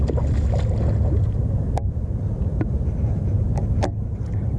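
Steady low rumble of wind on the microphone over open water, with three sharp clicks about two, three and four seconds in.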